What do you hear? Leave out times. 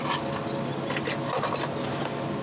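Scattered metallic clinks, scrapes and knocks of hands and tools working a stuck coolant crossover loose in a 6.5 diesel's engine bay, over a steady low hum.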